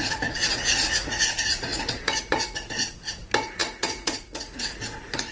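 A metal spoon stirring dry seasoning powders and herb flakes in a ceramic bowl: a gritty scraping, with the spoon clinking against the bowl. From about one and a half seconds in, the clinks come about three a second.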